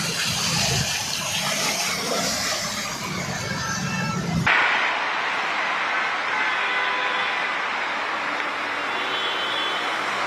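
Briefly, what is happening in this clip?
City street traffic noise.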